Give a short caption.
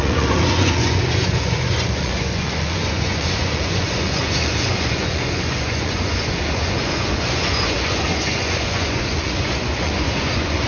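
Indian Railways WDP4D diesel locomotive passing at speed.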